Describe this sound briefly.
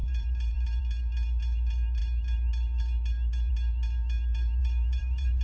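Level crossing bells ringing steadily while the N class diesel locomotive sounds its horn.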